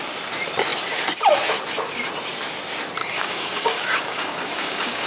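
Dog whining, with its loudest whine about a second in, falling in pitch.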